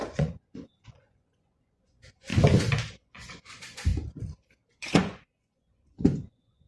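Laptop parts and an SSD in its plastic retail pack being handled and set down on a desk: a string of short knocks, clacks and scrapes, the loudest about two and a half seconds in and again about five seconds in.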